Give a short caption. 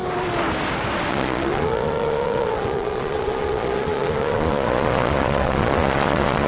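Quadcopter's Emax 2207 2400 Kv brushless motors whining.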